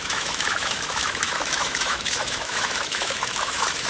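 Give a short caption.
A garden fountain's water jet splashing down from an urn-shaped bowl into its basin, a steady splashing.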